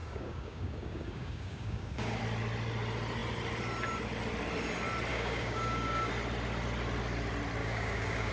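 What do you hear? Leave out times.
A construction vehicle's engine runs steadily.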